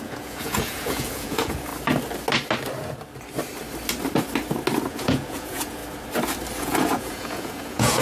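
Scattered clicks and knocks of a Keithley 169 multimeter's case being handled and turned over, with a louder knock near the end as it is set down on the wooden bench.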